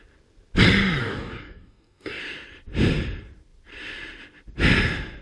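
A person breathing hard: about five loud, noisy exhales and gasps roughly a second apart. The loudest comes about half a second in, with a falling voiced sigh.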